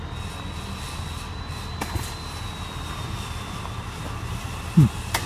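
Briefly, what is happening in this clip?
Truck-mounted crane's diesel engine running steadily, with scattered sharp knocks and clicks from the work site.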